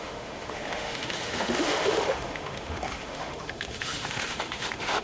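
Sea water washing and sloshing against jetty rocks, with one louder surge of wash about two seconds in.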